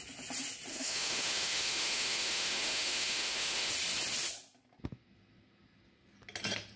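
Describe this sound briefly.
Pressure cooker releasing steam through its weight.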